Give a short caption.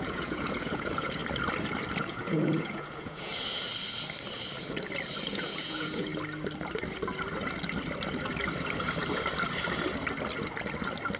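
Breathing heard underwater.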